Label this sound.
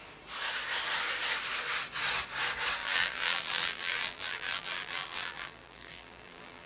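hand rubbing dough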